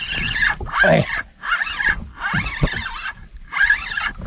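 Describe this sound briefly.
Penn 4000 spinning reel cranked in about six short bursts as a metal jig is worked, with a falling squeal in two of them.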